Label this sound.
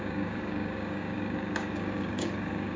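film projector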